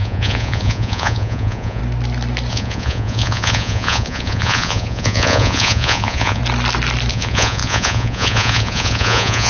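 Plastic packaging of a diamond painting kit crinkling and rustling as it is unwrapped, in scattered crackles that grow busier about three and a half seconds in, over a steady low hum.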